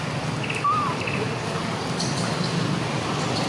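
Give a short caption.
Forest ambience with scattered short bird calls.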